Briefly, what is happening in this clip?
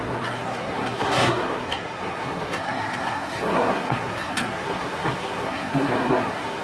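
Electric-driven Hyundai R800 hydraulic excavator loading a Terex TR70 haul truck: rock rattles and clatters into the steel dump body in several surges and knocks, over a steady machine hum.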